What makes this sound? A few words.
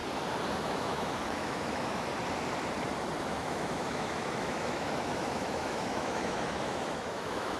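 stream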